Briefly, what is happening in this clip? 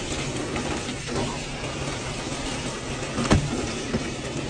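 Water pouring from a top-loading washing machine's dispenser into the drum of sudsy laundry: a steady rushing splash.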